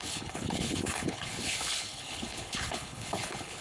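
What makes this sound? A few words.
bait mixing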